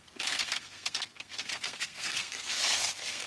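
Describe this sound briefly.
Paper sandwich wrapper crinkling and a paper napkin rustling as it wipes the mouth, in four or five short bursts with quieter pauses between.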